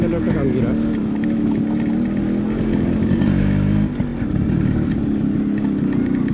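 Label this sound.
motorcycle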